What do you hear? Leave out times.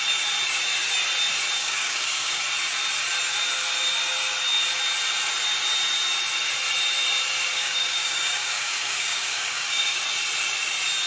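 Bed Head Blow Out Freak hot-air drying brush running steadily on its high setting: a rush of blown air with a thin high motor whine, as the bristles drag through the hair.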